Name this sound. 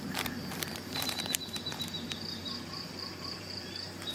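plastic packaging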